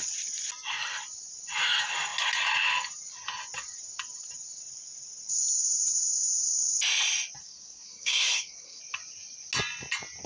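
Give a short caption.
Crickets chirring steadily, with rustling and clicking as gear and a portable gas stove are handled.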